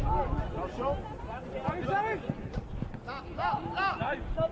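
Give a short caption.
Players shouting to each other on a football pitch, short scattered calls.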